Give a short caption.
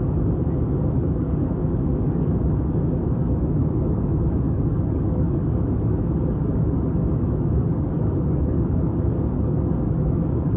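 Steady cabin noise inside an Airbus A321neo in flight, heard from a seat over the wing: the low, even rush of its Pratt & Whitney PW1100G geared turbofan engines and the airflow over the fuselage, with a faint steady hum.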